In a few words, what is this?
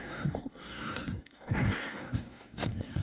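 breathing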